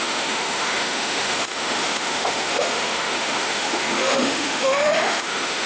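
Yuca gnocchi and mushroom-tomato sauce sizzling steadily in a frying pan on the stove.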